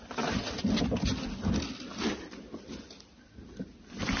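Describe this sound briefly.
Kittens scrabbling and tussling on newspaper and cardboard: irregular rustling, scraping and soft thumps.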